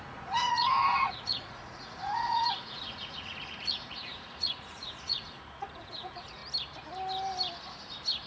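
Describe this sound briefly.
Geese and ducks calling: about five short, loud calls spread through.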